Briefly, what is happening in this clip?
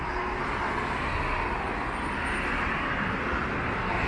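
City street ambience: a steady hum of road traffic.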